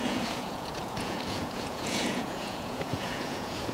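Knife blade shaving down a split of hard, dry maple to raise feather-stick curls: faint scraping strokes about two seconds apart. The carver thinks the outer wood is old and dry, which makes it hard going.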